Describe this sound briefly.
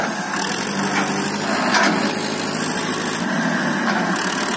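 Powertrac Euro 60 tractor's diesel engine running hard under load as it drags a chained tree trunk through sand.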